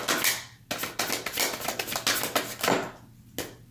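Tarot cards being shuffled by hand: a quick run of crisp flicks and clicks that stops about three seconds in, followed by a single light tap as a card is set down on the wooden table.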